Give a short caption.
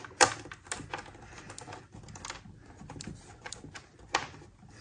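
Irregular small clicks and taps of a T10 screwdriver working screws out of the metal hard-drive brackets, with the screws and brackets set down on a hard surface.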